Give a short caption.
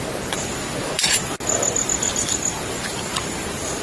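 Insects, crickets by their sound, trilling steadily in high pulsed chirps.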